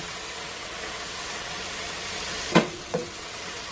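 Ground beef and diced onion sizzling in a hot frying pan: a steady hiss, with one short knock about three seconds in.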